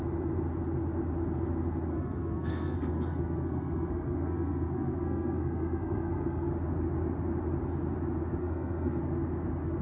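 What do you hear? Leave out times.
Steady cabin drone inside a Boeing 737 MAX 8: engine hum and air noise with a low, even rumble.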